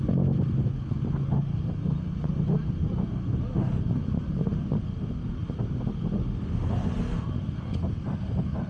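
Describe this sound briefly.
Night street ambience while walking: a steady low rumble of traffic and wind on the microphone, with light scattered clicks.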